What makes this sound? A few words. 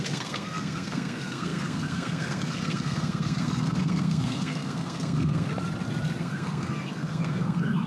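siren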